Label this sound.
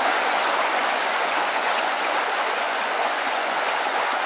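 stream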